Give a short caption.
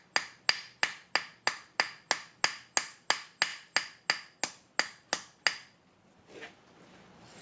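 Hand hammer forging a red-hot steel bar on a mild steel plate anvil.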